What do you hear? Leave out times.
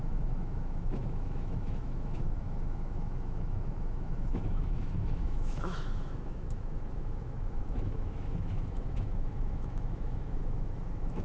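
Car engine idling with a steady low rumble, heard from inside the stopped vehicle's cabin.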